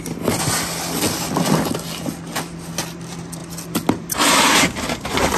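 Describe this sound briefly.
Loose snow crunching and scraping as it is scooped with a spoon and pushed with a snow shovel.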